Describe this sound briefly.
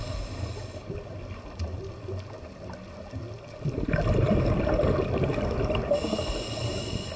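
A scuba diver breathing through a regulator underwater.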